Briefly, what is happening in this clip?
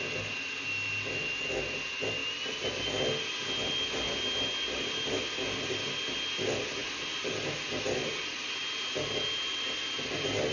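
Handheld electric mixer running, its beaters whipping egg whites for a French meringue in a stainless steel bowl.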